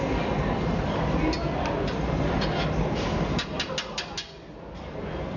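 Steady low rushing noise from the gas-fired glass furnace, with a quick run of sharp metal clicks about three and a half seconds in from glassblowing tools against the blowpipe.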